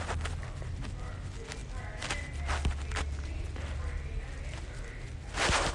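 A toddler sucking and swallowing from a baby bottle, heard close up as soft irregular clicks, with rustling against the bedding and a louder brief rustle near the end.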